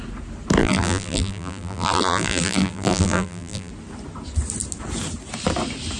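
Crinkling, crackling handling noise as ribbon bows are pressed and adjusted on a rhinestone-edged cardboard craft board: a cluster of sharp crackles from about one to three and a half seconds in, then lighter rustling of the materials.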